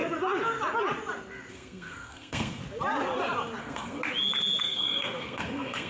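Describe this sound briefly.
Volleyball rally: several sharp hits of hands on the ball.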